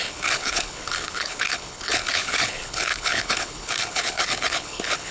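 Pestle crushing and grinding chilies, shallots and garlic in a wooden mortar for sambal: short crunching, scraping strokes, about two a second.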